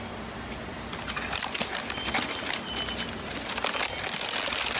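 Shin-Keisei 8800-series electric train pulling out of the station: a steady low hum, with rattling and clicking from the wheels and running gear that grows denser from about a second in, and a couple of faint brief squeals.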